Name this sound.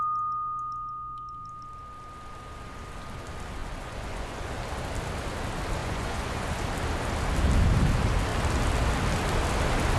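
rain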